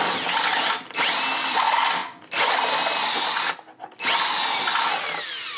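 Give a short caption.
Cordless drill boring holes through an appliance control panel, a step bit in the chuck for the later runs.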